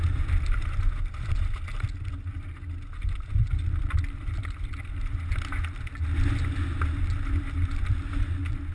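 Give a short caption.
Mountain bike rolling fast down a rocky, gravelly trail: tyres crunching over loose stone and the bike rattling, with wind buffeting the camera microphone as a steady low rumble.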